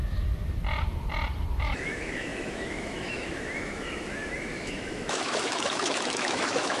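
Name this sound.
birds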